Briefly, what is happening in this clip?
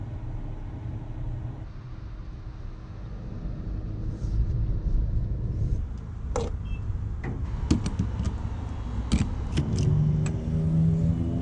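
A car's low running rumble with a few sharp clicks and knocks.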